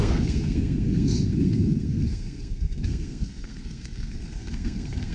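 Wind buffeting an action camera's microphone with mountain bike tyres rumbling over a dirt trail on a fast descent: a dense, low rumble with no tones in it.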